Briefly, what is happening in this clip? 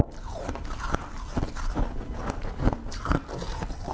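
Crunching of shaved, refrozen ice being bitten and chewed, a dense run of short crackling crunches.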